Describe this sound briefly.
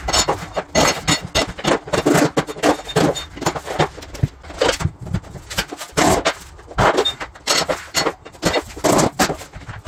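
Repeated knocks and taps of tools on vinyl plank flooring during installation.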